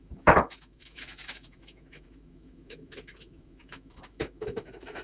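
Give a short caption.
Light clicks and knocks of a spoon against a plastic mixing bowl.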